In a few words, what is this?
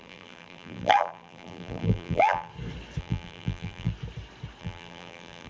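dog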